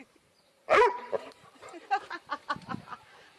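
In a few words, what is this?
dog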